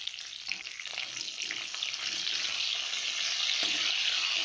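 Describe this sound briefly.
Curry leaves sizzling in hot oil with mustard seeds and cumin in a kadhai, the tempering (tadka) stage.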